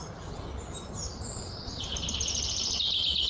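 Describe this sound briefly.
Birds singing.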